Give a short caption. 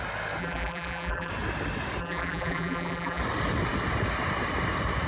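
Wheel Horse 418-A garden tractor's engine running steadily under load, driving a 42-inch single-stage snowblower that throws snow.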